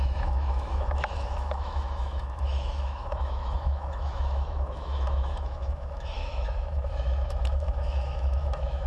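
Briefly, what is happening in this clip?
Steady wind and road rumble on a bicycle-mounted camera's microphone while riding a road bike on pavement, with a constant hum and a few faint ticks.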